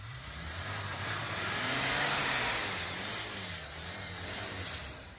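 Off-road 4x4 engines revving hard under load during a tow recovery on a strap, the engine note rising and falling. A loud rush of spinning tyres churning snow swells to a peak about halfway through, then eases.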